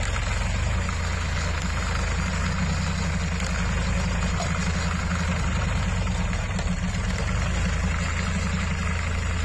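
Massey Ferguson 7250 DI tractor's three-cylinder diesel engine running steadily as it pulls a round straw baler working through paddy straw.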